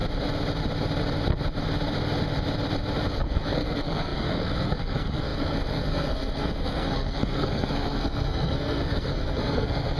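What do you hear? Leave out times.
Suzuki V-Strom motorcycle engine running at a steady cruise, with rushing wind noise over it.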